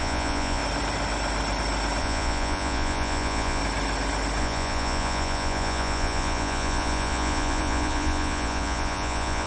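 Volvo FH truck's diesel engine running at a steady idle while driving the hydraulics of its knuckle-boom crane as the boom unfolds, with a steady high whine over the engine.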